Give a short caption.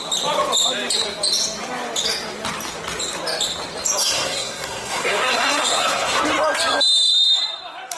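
A basketball bouncing on a hardwood gym floor, mixed with voices of players and spectators.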